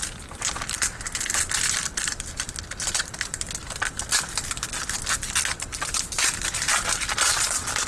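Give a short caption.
A Panini Select hockey card pack wrapper being torn open and crinkled by hand, with the cards handled.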